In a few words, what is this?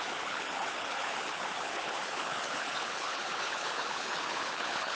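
stream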